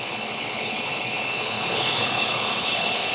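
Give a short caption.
Belt grinder running with a steady whine while a steel knife blade is held against the belt to grind its bevels. In two long stretches the grinding hiss rises high and loud, easing off between them.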